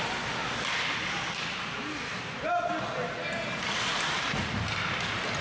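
Ice hockey game sound in an indoor rink: skates scraping the ice and sticks knocking, with players and spectators calling out. One louder call comes about two and a half seconds in.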